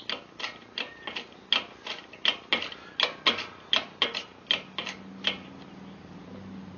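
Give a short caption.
Hydraulic shop press being hand-pumped.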